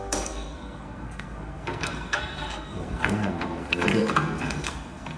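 Handling noise from a plastic MPE LED ceiling panel light and its spring clips being turned over in the hand: a few sharp clicks and knocks, with the loudest click just before the end.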